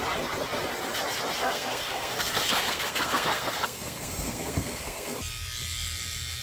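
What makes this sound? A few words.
hair dryer, clipper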